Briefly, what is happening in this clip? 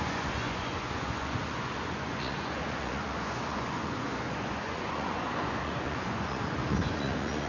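Steady outdoor background noise, heaviest low down.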